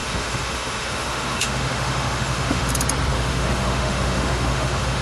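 A few sharp metallic clicks from a long-handled ratchet or torque wrench tightening a starter mounting bolt: one loud click about one and a half seconds in, then a quick run of three fainter clicks about three seconds in, over a steady background hum.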